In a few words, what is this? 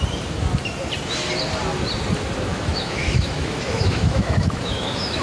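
animal calls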